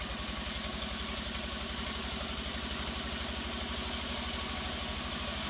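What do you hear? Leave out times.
Vertical band sawmill running steadily with a low pulsing drive drone while its blade rips teak into boards. Thin high whining tones come and go as the wood is fed through.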